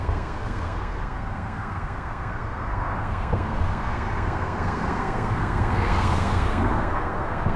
A dense trafic on the local highway, called N25.